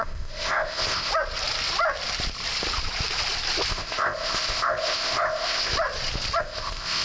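A dog barking over and over, about ten short barks spaced roughly half a second apart with a brief pause around three seconds in, over the steady rush of a small garden waterfall into a pond.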